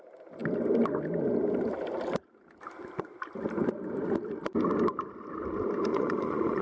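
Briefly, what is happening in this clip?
Water sloshing at the surface against the camera.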